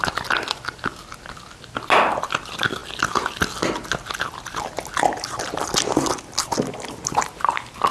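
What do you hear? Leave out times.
A dog chewing and crunching pork bones, with irregular wet crunches of bone between its teeth and a few sharp cracks standing out.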